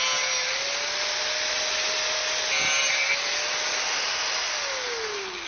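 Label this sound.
angle grinder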